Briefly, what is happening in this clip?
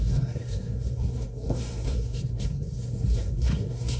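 Spatula scraping and stirring a flour-and-butter roux around the bottom of an enamelled Dutch oven.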